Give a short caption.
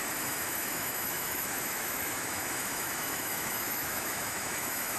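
Steady rush of shallow water running over a rocky riverbed and through a concrete irrigation channel at a sluice gate, with thin, steady high-pitched insect tones above it.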